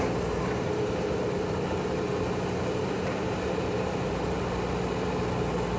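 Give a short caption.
JCB backhoe loader's diesel engine running steadily under load while the backhoe digs and loads.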